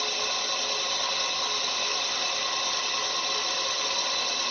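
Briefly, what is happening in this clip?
Band saw running steadily, its blade cutting through a thick wooden slab as it is fed along a curved line.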